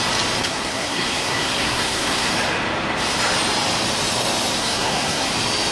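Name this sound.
machine noise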